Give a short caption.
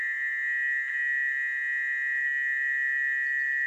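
Dense chorus of frogs calling after rainfall, heard as one steady, high-pitched drone.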